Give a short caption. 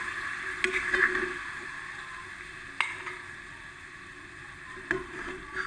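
Tempe bacem sizzling in a wok as its sweet soy glaze cooks down nearly dry, the sizzle slowly fading. Three sharp clicks of a metal utensil against the pan or plate come through it.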